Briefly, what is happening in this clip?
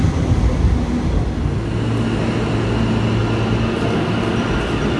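Hanshin Railway electric commuter trains, one clip after another. First a train pulls into the station, its motor whine falling in pitch over the rumble of the wheels as it slows.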